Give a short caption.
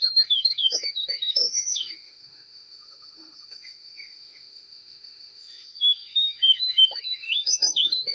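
Wild songbirds singing in bouts of quick chirping and twittering phrases, with short pauses between bouts. Under them runs a steady, high-pitched insect drone.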